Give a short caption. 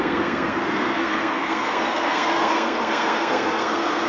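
Boeing 777-300ER's GE90 turbofan engines running at idle thrust while the airliner taxis.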